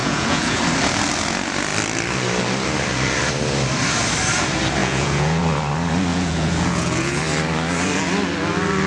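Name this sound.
motorcycle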